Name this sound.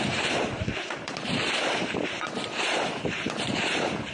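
gunfire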